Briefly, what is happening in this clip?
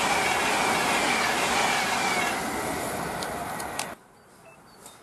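Two trains passing at speed, one after the other.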